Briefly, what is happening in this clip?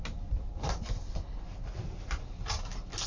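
A trading-card hobby box being unwrapped and opened by hand: plastic wrap crinkling, cardboard rubbing and flaps opening.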